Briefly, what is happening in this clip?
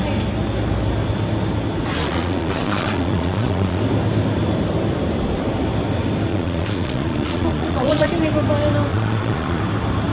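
Supermarket room sound: a steady low hum from refrigerated display cases and air conditioning, with faint voices now and then.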